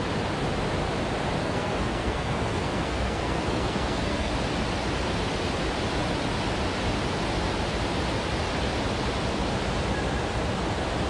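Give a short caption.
Steady rushing of falling water from an indoor waterfall feature.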